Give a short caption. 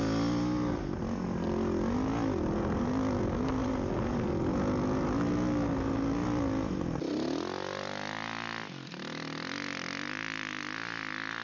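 Suzuki DR350SE dirt bike's single-cylinder four-stroke engine running under way, its pitch rising and falling with the throttle.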